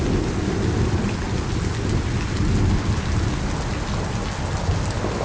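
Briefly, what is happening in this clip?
Steady heavy rain with thunder.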